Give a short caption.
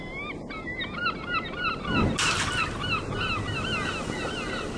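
Seagulls calling over and over in short, bending cries over a steady low rush of noise.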